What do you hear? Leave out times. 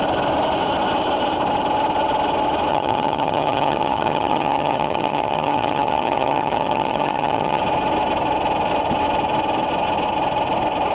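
Twin spinner discs of a manure spreader attachment running empty at a steady speed, with the truck's machinery driving them: an even mechanical drone with a steady whine.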